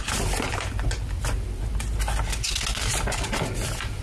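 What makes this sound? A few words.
paper pages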